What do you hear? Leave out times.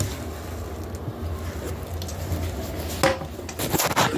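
Flush toilet refilling, with a steady run of water and a steady tone.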